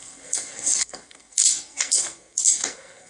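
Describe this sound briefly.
Hand socket ratchet being worked on a motorcycle engine fastener.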